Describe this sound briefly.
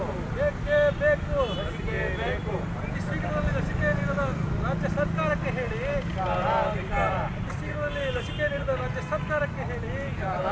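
A small group of protesters shouting slogans in chorus, phrase after phrase, over a steady hum of street traffic.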